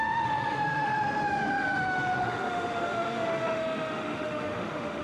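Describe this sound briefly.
Siren of a 2013 Pierce Velocity aerial ladder fire truck.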